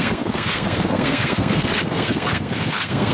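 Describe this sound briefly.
Wind buffeting the microphone as a loud, even rushing noise.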